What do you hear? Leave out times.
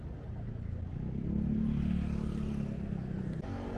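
Street traffic: a motor vehicle engine running close by, over a steady traffic rumble.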